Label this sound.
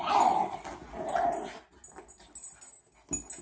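dog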